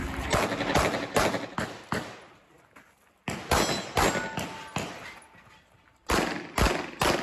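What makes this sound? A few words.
pistol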